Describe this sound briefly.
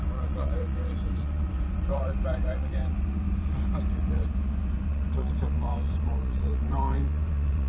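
A crop sprayer's engine heard from inside its cab, a loud steady low drone as it drives across the field. Short snatches of a faint voice come and go over it.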